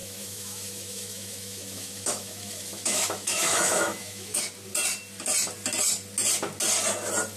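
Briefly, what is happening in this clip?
A metal spoon scraping the inside of a small wok as it stirs dry moong dal kachori stuffing over a low gas flame, in runs of quick strokes broken by short pauses. A steady low hum runs underneath.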